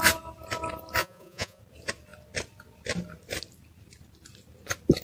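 Close-up mouth and eating sounds: biting and chewing a chicken wing, a run of faint sharp clicks and small crunches.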